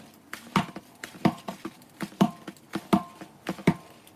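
A rolled log of bread dough being chopped into roll-sized portions on a countertop: six sharp chopping knocks, one about every 0.7 seconds.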